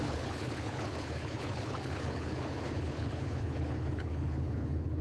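Fishing trawler's engine running steadily as a low hum while the boat tows its trawl, with a continuous hiss of wind and sea over the deck and a few faint knocks.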